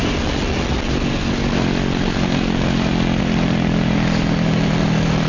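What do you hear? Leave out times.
Wind buffeting the microphone and road noise on a moving Yamaha scooter, with its engine running underneath.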